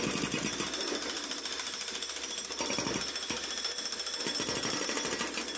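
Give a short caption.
Hydraulic breaker hammer on a John Deere 50D compact excavator pounding concrete: a loud, rapid, continuous hammering, with a deeper, heavier sound swelling in several times.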